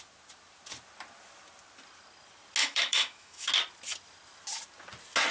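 Cast-iron dust being brushed off a metal lathe's bedways by hand. There is a cluster of sharp metallic clinks about two and a half seconds in, another a second later, and a longer brushing scrape near the end.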